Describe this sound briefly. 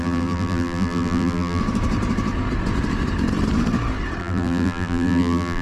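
Dirt bike engine running and revving up and down under the throttle.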